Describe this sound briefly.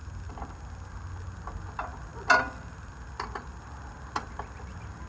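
Scattered light clicks and knocks of hand tools and parts being handled, about ten in all.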